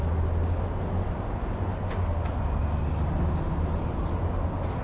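Steady low rumble with a low engine-like hum, and a few faint clicks about two seconds in.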